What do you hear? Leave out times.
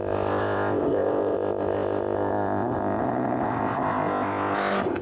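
Indian Scout Bobber V-twin through a Freedom Performance Combat 2-into-1 exhaust, revved and pulling away hard. Its note rises and falls as it rides off.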